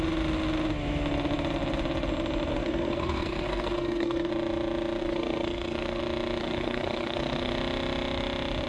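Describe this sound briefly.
Two-stroke ATV engine under way on a trail, its pitch rising and falling with the throttle.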